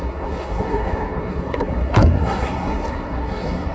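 A car door on a Toyota Yaris Hybrid shut with a single solid thump about two seconds in, over a low steady rumble.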